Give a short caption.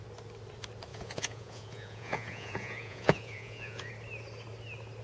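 Small birds chirping on and off over a faint outdoor background, with a few sharp clicks scattered through.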